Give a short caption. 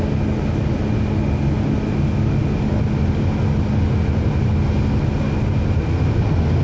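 2012 NABI 40-SFW transit bus with a Cummins ISL9 diesel engine, running steadily as the bus drives.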